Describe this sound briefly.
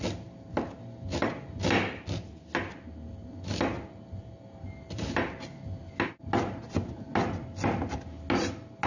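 Kitchen knife slicing shallots on a wooden cutting board.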